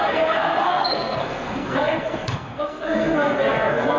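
Crowd voices and chatter in a gymnasium, with one basketball bounce on the hardwood floor about halfway through. A brief high squeak comes about a second in.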